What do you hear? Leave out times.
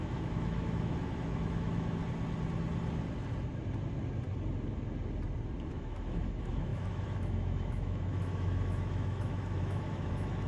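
Truck engine running with a steady low hum.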